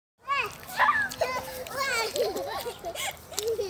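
Small children's high-pitched voices, babbling and squealing.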